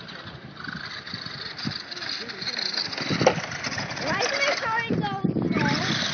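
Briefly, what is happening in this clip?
Small electric RC truck driving over cracked asphalt and gravel, its motor running and tyres on grit, with clicks and knocks throughout.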